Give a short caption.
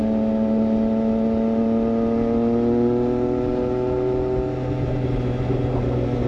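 Triumph Street Triple 765 RS's inline three-cylinder engine through a Racefit Growler full exhaust, cruising at steady revs.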